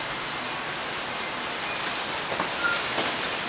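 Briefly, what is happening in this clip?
Wind blowing through native bush, palm fronds and bamboo.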